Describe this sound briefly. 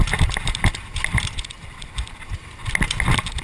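Mountain bike clattering over a rough dirt trail: irregular clicks and rattles from the chain and frame, with heavy thumps as the wheels hit bumps.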